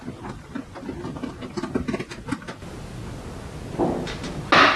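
Allen key working the screws of a sheet-steel tank casing panel: a run of small, light clicks and ticks, then a louder scraping noise lasting about half a second near the end.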